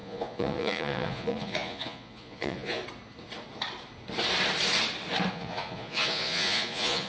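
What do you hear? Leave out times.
Cardboard packaging being handled as a router is worked out of its box.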